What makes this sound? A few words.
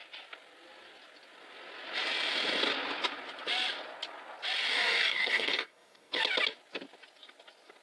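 cordless screwdriver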